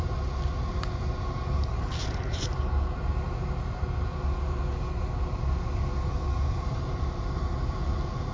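Steady low rumble of a Greyhound coach's engine and running gear, heard from inside the cabin while the coach drives, with two short hisses about two seconds in.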